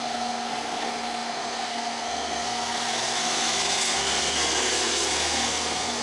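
Cooling fan running steadily with a steady hum. A louder rushing hiss swells about two and a half seconds in and fades toward the end.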